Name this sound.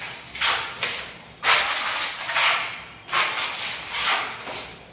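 putty knife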